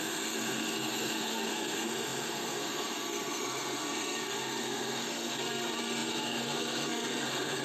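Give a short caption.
Usha mixer grinder's motor running loud and steady, its small steel jar grinding roasted cumin seeds to powder.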